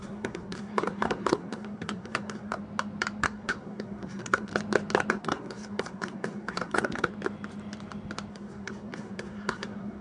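Metal spoon scraping and clicking against a plastic yogurt tub as thick Greek yogurt is scooped out into a bowl: a quick, irregular run of small taps and scrapes, over a faint steady hum.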